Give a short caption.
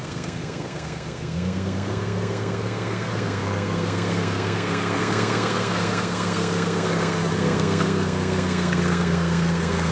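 Engines of off-road 4x4 SUVs running as they drive along a muddy track.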